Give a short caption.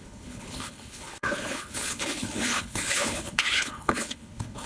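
A metal spoon stirring and scraping around an aluminium pot, with irregular strokes and clinks against the metal, over a bubbling brown sauce that sizzles. The stirring comes in busy spells with quieter gaps between them.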